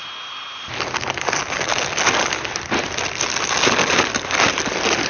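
Clear plastic bag crinkling and rustling as it is handled, in an irregular run of crackles that starts about a second in.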